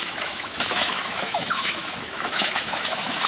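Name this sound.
insects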